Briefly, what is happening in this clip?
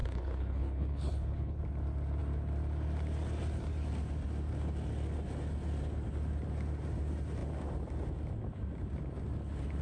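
Honda Vario scooter being ridden on a test ride: its single-cylinder engine and belt drive hum steadily, easing off and picking up again a few times, over road and wind noise. A few brief knocks come through as it goes over the surface; the rear license-plate holder has just had its clips wrapped in tape to stop it rattling.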